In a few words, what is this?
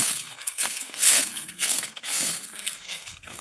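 footsteps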